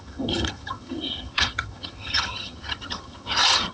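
A fabric pencil case being handled: rustling and scraping with a sharp click about one and a half seconds in.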